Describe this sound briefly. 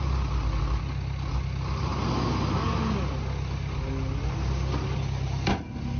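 Diesel dump truck engine running while the tipper bed is raised to dump its load of soil and rock.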